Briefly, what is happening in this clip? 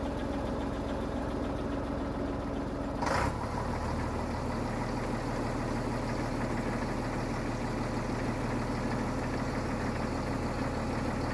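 Scania P93HL truck's nine-litre six-cylinder diesel running steadily while its loader crane is worked, the engine note shifting a couple of times.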